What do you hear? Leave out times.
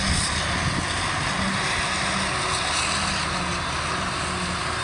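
JCB Fastrac tractor driving with a Brantner Powertube silage trailer in tow: a steady diesel engine note under a broad rush of tyre and wind noise.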